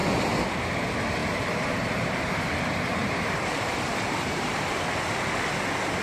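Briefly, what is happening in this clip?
River water rushing over rocks.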